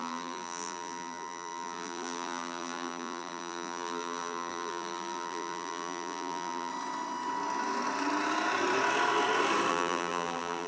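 Tamiya 1/14 Knight Hauler RC truck's electric motor and gearbox whining as it drives, the pitch rising and falling with the throttle. It grows louder as the truck comes up close, about nine and a half seconds in, then fades as it passes.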